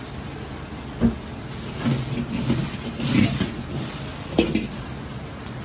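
A cake of egg noodles sizzling in oil in a large carbon-steel wok over a gas burner that runs steadily underneath. The wok knocks and scrapes against the burner ring several times as it is swirled and tilted, sharpest about one and a half, three and a half and four and a half seconds in.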